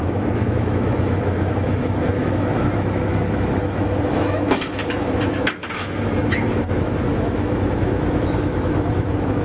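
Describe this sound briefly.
Tour boat's engine running with a steady low drone and hum.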